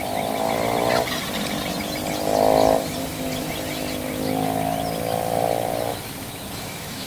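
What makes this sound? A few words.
wild turkey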